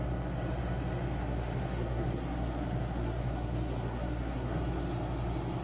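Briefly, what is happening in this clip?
Massey Ferguson 385 tractor's four-cylinder diesel engine running steadily under load, driving a belt-driven wheat thresher whose drum and fan add a whirring drone.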